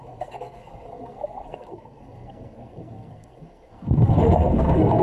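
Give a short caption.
Scuba regulator breathing heard underwater. Each inhalation draws a hiss through the demand valve, and each exhalation releases a gurgling rush of exhaust bubbles.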